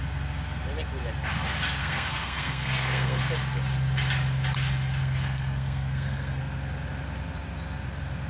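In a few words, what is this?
engine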